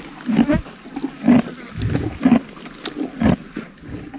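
Black rhinoceros feeding on dry grass close by: a crunching tear or chew about once a second.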